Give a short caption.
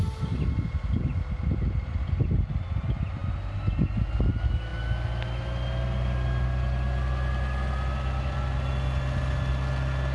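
Diesel engines of a ballast regulator and a track tamper at work on the rail line.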